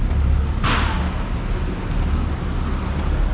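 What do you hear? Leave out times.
Street traffic rumbling.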